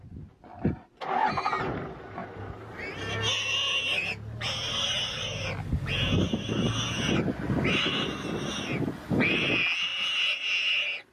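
Hyenas calling at a lion's kill: a few short sounds, then a long, loud run of high calls in stretches of one to two seconds with brief breaks between them, cutting off just before the end.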